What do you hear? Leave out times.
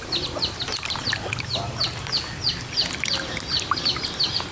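Chicks peeping.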